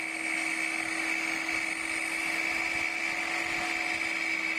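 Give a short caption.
A 10-inch Chicago Electric table saw running with a steady whine.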